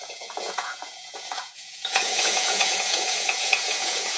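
Pumpkin cubes dropped from a steel bowl into an aluminium pressure cooker, with scattered small knocks. About two seconds in, a louder steady sizzle starts suddenly as the pumpkin fries in hot oil, with a wooden spoon stirring and scraping the pot.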